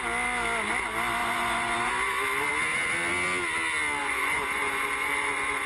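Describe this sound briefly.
Small open-wheel formula race car's engine, heard close from on board, revving up and down repeatedly as the driver accelerates and lifts off.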